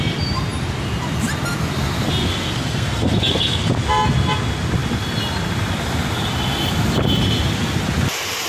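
Road traffic on a wet street: motorbikes, scooters and cars running past with short horn toots, the clearest about three to four seconds in. Near the end the traffic rumble drops away suddenly.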